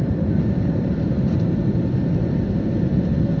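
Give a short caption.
Airliner cabin noise at a window seat: the steady rush of jet engines and airflow.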